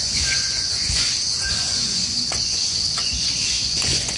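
Steady high-pitched drone of a forest insect chorus, with a few faint clicks.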